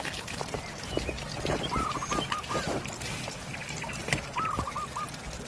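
An animal call, a quick run of four or five notes, repeated twice about three seconds apart, over the steady rush of river water.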